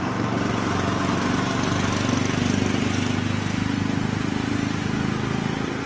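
Low hum of a distant motor vehicle engine, swelling gently toward the middle and easing off again as it passes.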